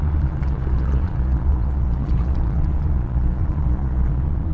Rhein river banks, Riehl, Köln, Deutschland - ship drone
Köln, river Rhein, ships passing-by, drone of engines, waves
(Tascam iXJ2 / ifon, Primo EM172)
Nordrhein-Westfalen, Deutschland, 10 September 2019